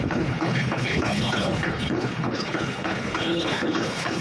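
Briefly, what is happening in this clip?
Busy butcher-shop din: indistinct voices and a steady background clamour, broken by frequent irregular sharp knocks of a cleaver chopping on a wooden block.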